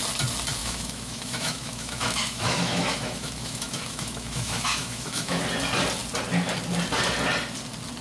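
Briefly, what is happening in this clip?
Freshwater eels grilling on a wire mesh over hot charcoal: a steady sizzle full of small crackles, broken by sharp pops.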